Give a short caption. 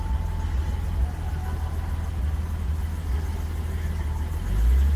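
First-generation Toyota Celica XX's M-series inline-six idling, heard from inside the cabin.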